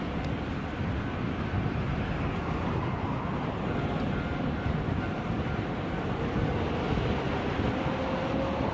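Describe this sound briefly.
Steady outdoor rumble of trains and traffic, growing slightly louder, as a JNR Class DD51 diesel-hydraulic locomotive approaches.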